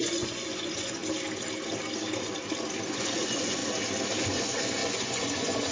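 Kitchen tap turned on, water running in a steady stream into a tea kettle, filling it.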